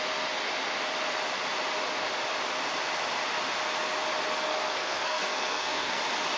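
Airport jet noise in steady rain: an even, unbroken rushing hiss with a faint steady tone underneath.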